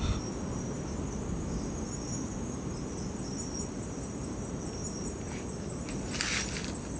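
A steady high-pitched chorus of night insects, over a low rumbling hiss, with a brief rustle about six seconds in.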